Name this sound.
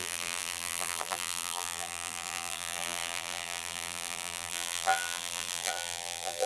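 frying food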